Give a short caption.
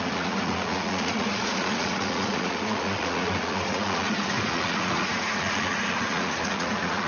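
Model trains running on a model railway layout: the steady whirr of their motors and the rumble of wheels on the track.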